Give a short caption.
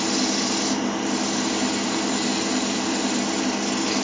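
Hand-held sandpaper rubbing a small maple turning on a wood lathe that runs at full speed, not slowed for sanding.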